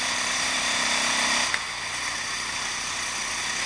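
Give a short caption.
Yamaha XT660X single-cylinder four-stroke engine with a Mivv exhaust under way, revving up and dropping back sharply several times, with a steady rush of wind.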